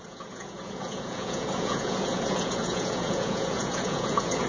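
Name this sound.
drink can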